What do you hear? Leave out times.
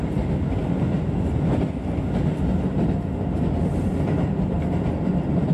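Keisei Electric Railway electric train running, heard from the driver's cab: a steady rumble of wheels on rail with occasional sharp rail clicks.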